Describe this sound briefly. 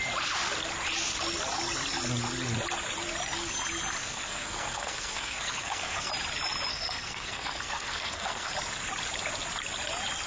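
Steady trickling, running water like a small stream.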